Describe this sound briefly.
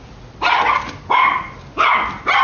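A dog barking repeatedly, about nine short barks in quick runs with brief pauses between them.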